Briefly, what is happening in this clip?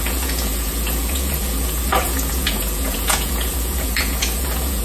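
Milkfish frying in hot oil in a wok: a steady sizzle with scattered small crackles and pops, and a few sharper clicks of a metal spatula against the pan.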